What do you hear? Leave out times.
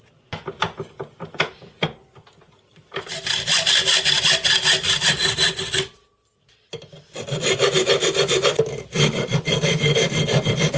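Metal pipe clamped in a bench vise being cut and filed by hand, with quick back-and-forth metal-on-metal strokes in two long runs and a short break between them.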